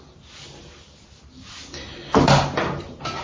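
Handling of a hair curling iron: one sharp plastic knock about two-thirds of the way in, then a few lighter clicks and rustles as the iron is picked up and clamped onto a strand of hair.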